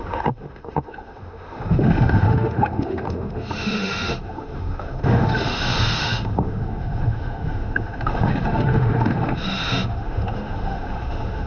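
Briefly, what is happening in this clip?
Scuba diver breathing through a regulator underwater.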